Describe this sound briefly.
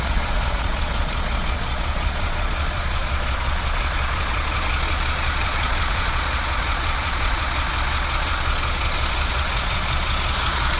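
Engine of a 1983 International 1754 dump truck idling steadily, with an even low pulsing beat.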